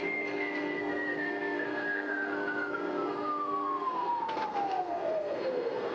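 A high whine falling smoothly and steadily in pitch over about six seconds, with a steady low hum beneath it that stops about three and a half seconds in.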